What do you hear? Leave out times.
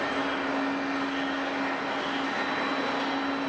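Jet airliner engines running steadily, a constant wide roar with a low steady hum underneath.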